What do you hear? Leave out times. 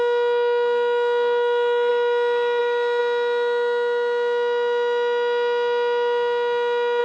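Sentry 7V8-B outdoor warning siren sounding the steady alert signal: one continuous tone held at a constant pitch.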